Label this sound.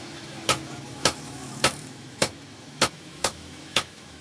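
hammer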